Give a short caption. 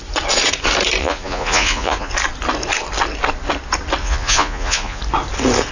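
Close-miked eating: biting, crunching and chewing spicy enoki mushrooms and skewered fried food, many short bites and chews in quick succession.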